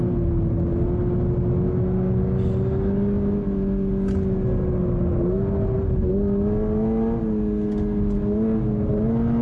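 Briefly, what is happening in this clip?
Toyota GR86's 2.4-litre flat-four engine heard from inside the cabin under track driving, its note climbing and sagging with throttle.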